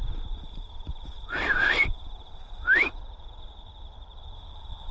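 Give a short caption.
Two short rising 'Oi' calls to stop a fox.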